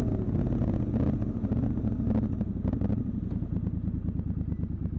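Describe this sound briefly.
Triumph Scrambler 1200 XC's parallel-twin engine cruising at steady revs.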